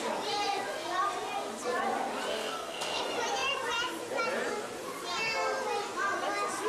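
Many children's voices chattering and calling over one another, a continuous jumble of high-pitched shouts and talk with no single clear speaker.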